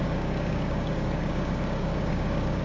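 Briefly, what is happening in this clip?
Van engine idling steadily.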